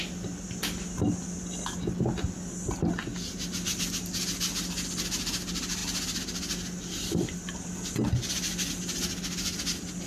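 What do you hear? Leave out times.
Soft handling sounds from seasoning a raw mullet on a plate: a few scattered light knocks and taps as the fish and the seasoning shakers are handled on the plate and the wooden table, over a faint steady hum.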